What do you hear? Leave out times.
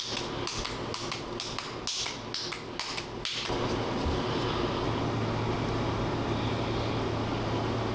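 A ball of ground beef slapped hard between gloved hands to press out the air while a burger patty is formed.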